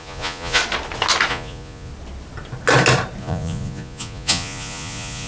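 Clicks and knocks of an old candlestick telephone being handled as the earpiece is lifted and the set worked, the loudest knock about two and a half seconds in, over a low steady room hum.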